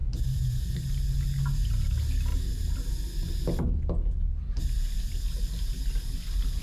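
Water running from a restroom sensor faucet into the sink as hands are washed under the stream. It breaks off briefly about halfway, then runs again.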